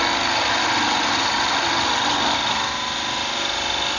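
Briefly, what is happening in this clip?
Drill press boring a hole through a small wooden block.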